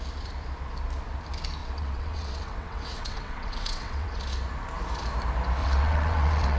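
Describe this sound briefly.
Flexcut carving knife whittling a small block of wood.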